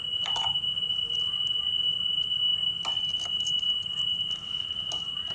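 A few brief, sharp metal clicks and taps from pliers and a screwdriver working at the makeshift pin that holds a motorcycle's front sprocket, over a steady high-pitched tone.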